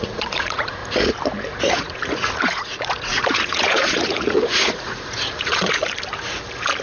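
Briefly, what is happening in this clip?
A dog paddling through pool water, its strokes splashing and sloshing.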